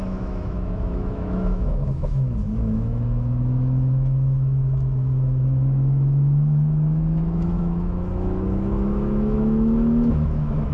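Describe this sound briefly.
BMW M2's turbocharged straight-six with an aftermarket exhaust, heard from inside the cabin while driving.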